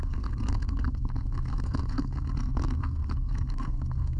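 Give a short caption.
Chevy Colorado ZR2 pickup driving on a gravel road, heard from inside the cab: a steady low rumble of engine and tyres with many small clicks and rattles from gravel and the truck.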